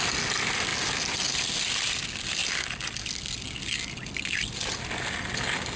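Plastic bag crinkling and wet small horse mackerel sliding and slapping together as a hand stirs and scoops them up, with some water sloshing, in irregular rustling bursts over a low wind rumble.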